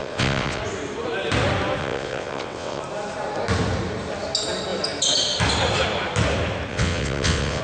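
A basketball bouncing on a hardwood court: about seven irregular bounces, with a few sneaker squeaks on the floor about halfway through, echoing in a large, nearly empty indoor arena.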